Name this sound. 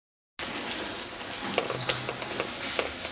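room noise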